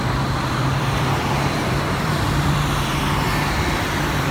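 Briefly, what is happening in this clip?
Steady street traffic noise with car horns tooting briefly several times.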